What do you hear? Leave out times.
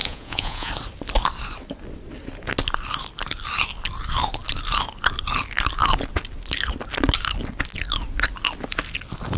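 Close-miked chewing of yugwa, Korean fried glutinous-rice cookies coated in puffed rice: a steady run of fine, crisp crackles.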